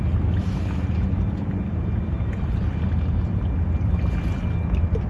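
Steady low drone of the lake freighter John J. Boland's engines, heard across open water.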